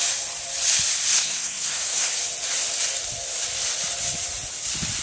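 Dry rice straw rustling and crunching under feet as harvested rice stalks are trodden on a woven tray to thresh out the grain, in repeated irregular swishes, with a few dull low thuds near the end.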